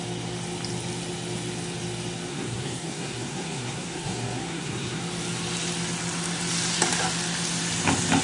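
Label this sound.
frying food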